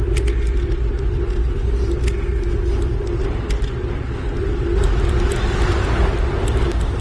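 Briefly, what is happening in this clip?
Wind buffeting the microphone of a camera on a moving bicycle: a steady low rumble with a few faint ticks.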